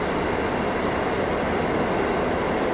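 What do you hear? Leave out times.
JR KiHa 40 diesel railcar running at a steady pace, heard inside the car: the N-DMF13HZI diesel engine's drone mixed with wheel-and-rail rumble.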